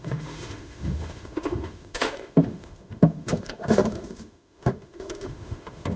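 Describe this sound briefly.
Scattered knocks, thumps and rustles at an irregular pace.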